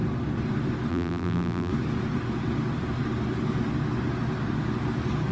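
A steady low hum with a fainter hiss above it, unchanging throughout.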